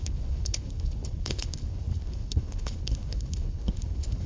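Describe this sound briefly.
Fire crackling in a fireplace: irregular sharp pops and snaps over a steady low rumble.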